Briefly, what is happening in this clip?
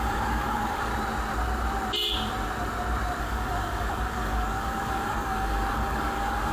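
Motorcycle engine running while riding.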